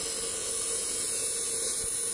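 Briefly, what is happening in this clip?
Plettenberg HP 290 brushed electric motor running unloaded while its new brushes are run in, giving a steady hum with a high brush hiss.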